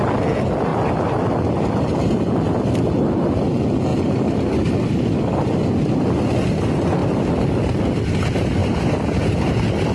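Steady rush of wind buffeting the microphone over the low rumble of a moving vehicle, recorded on board as it travels along.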